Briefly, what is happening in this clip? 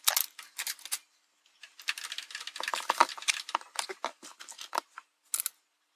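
Hands handling a circuit board, through-hole LEDs and adhesive tape: scattered bursts of rustling and sharp small clicks.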